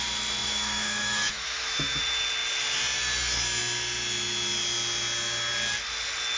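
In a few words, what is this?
angle grinder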